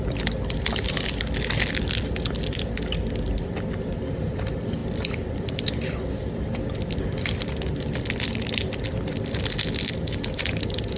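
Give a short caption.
Candy being chewed close to the microphone.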